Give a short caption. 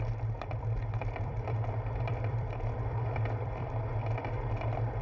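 Bicycle rolling along a wet concrete path, heard through a handlebar-mounted GoPro Hero 4: a steady heavy rumble with frequent small rattling clicks from the bumps passing up through the handlebars.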